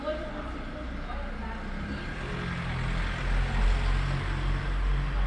Stadtkern, Essen, Deutschland - essen, kennedy square, parking garage
In einem Parkhaus unter dem Kennedy Platz. Der Klang eines Bohrers und von Fahrzeugen und Haltern resonieren im Betongewölbe.
In a parking garage under the kennedy square. The sound of a driller, cars and people resonting inside the concrete architecture.
Projekt - Stadtklang//: Hörorte - topographic field recordings and social ambiences
Essen, Germany